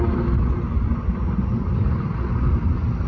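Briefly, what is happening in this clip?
Steady low engine rumble carrying across the water.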